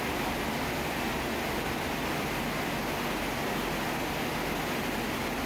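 Steady, even running noise of the Aru Ressha diesel railcar standing at the platform: a constant low hum and hiss from the idling train, with no changes.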